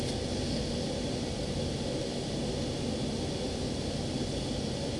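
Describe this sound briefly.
Steady low rumble, like engine noise.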